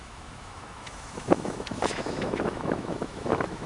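A car's rear door shut with a single thump about one and a half seconds in, then footsteps and rustling handling noise on pavement, with some wind on the microphone. Before the thump it is near quiet.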